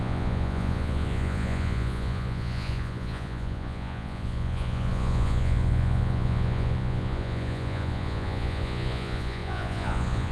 Ln., Minzu Rd., Zhongli Dist. - Fruit wholesale business district
Fruit wholesale business district, traffic sound
Taoyuan City, Taiwan, 27 June 2017